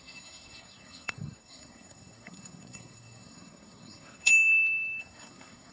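A single high, steady ding-like tone, starting suddenly about four seconds in and lasting under a second. Earlier there is a faint low thump.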